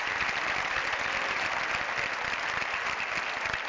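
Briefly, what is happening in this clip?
A large audience applauding steadily, a dense, even clatter of many hands clapping.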